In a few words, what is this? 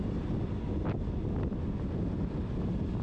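motorcycle wind noise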